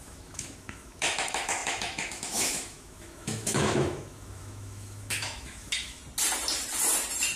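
Kitchenware being handled at a sink: a plastic lid and dishes knocking and clattering in several short, separate bursts, the loudest knock a little before the midpoint.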